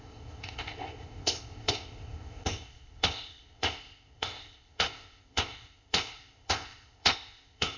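Hammer blows driving a pinion bearing race into a Chevy 8.6 rear axle housing through an aluminum race-driver puck. A few light taps come first, then about ten hard, ringing strikes at a steady pace of almost two a second.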